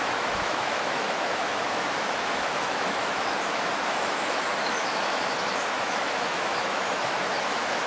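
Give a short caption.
Steady rush of river water tumbling through a boulder weir, an even unbroken wash.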